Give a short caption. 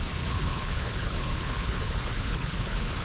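Small rock waterfall splashing steadily into a shallow pool: an even, unbroken rushing noise with a low rumble beneath it.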